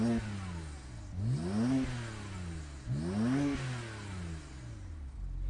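BMW E92 335i's twin-turbo N54 straight-six, through a Milltek exhaust, blipped three times from idle, each rev rising and falling quickly, then settling back to idle near the end.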